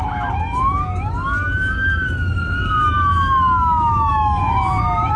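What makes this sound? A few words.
police siren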